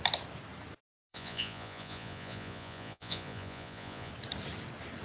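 Four faint computer mouse clicks, a second or more apart, some as quick double clicks, over near silence.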